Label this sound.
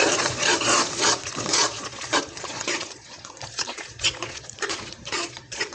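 spoon stirring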